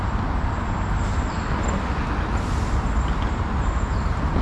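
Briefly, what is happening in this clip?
Steady city ambience dominated by a deep, even rumble of vehicle noise.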